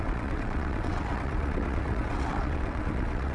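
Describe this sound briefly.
Steady engine rumble, like a machine idling. A few light knocks come from the steel slump cone and scoop being handled.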